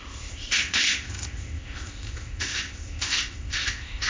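Two sharp clicks about a second in, then a run of short scratchy rattles about two a second as seasoning is dispensed from a hand-held container onto raw chicken in a baking dish.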